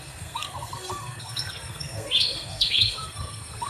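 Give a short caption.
Birds chirping and calling, many short chirps throughout.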